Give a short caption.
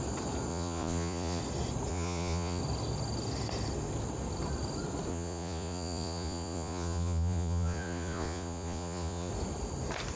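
A steady high-pitched chorus of insects in tropical forest, over a low rumble, with a few sharp clicks.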